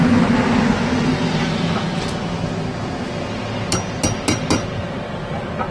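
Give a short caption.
Claw hammer tapping the mounting bolts of a metal hose-reel bracket into a drilled cement wall.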